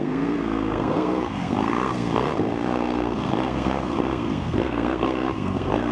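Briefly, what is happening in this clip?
2019 Yamaha YZ250F's four-stroke single-cylinder engine revving up and down under hard riding.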